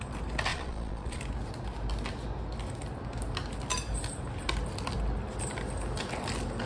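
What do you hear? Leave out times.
Gold-tone metal chain strap of a Dior Caro Heart Pouch clinking in the hands: scattered light metallic clicks.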